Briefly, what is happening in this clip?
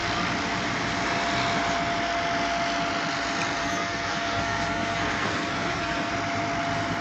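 Truck-mounted concrete pump running steadily, a constant whine over an even mechanical noise.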